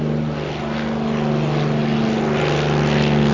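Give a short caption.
Single-engine high-wing propeller plane flying a low pass.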